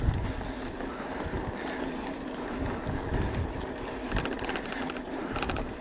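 Mountain bike rolling over a dirt trail: steady tyre and wind rumble, with bursts of rapid clicking about four and five and a half seconds in.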